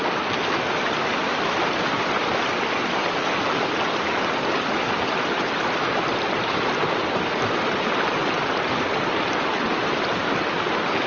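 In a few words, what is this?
river rapid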